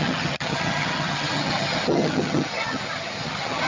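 People's voices chatting over a steady hiss of surf and wind on the microphone, with one louder burst of voice about two seconds in.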